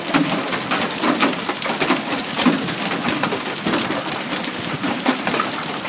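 Hail and rain pelting pavement and parked cars: a dense, steady hiss studded with many sharp clicks of hailstones striking.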